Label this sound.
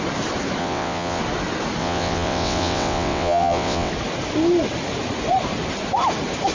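bird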